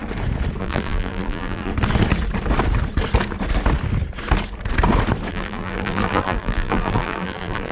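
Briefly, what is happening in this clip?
Mountain bike ridden fast downhill on a dirt singletrack: tyres rolling and skidding over dirt, roots and rocks, with frequent sharp knocks and rattles from the bike, under a steady low rumble of wind on the mic.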